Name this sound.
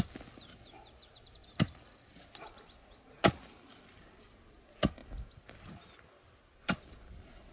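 pickaxe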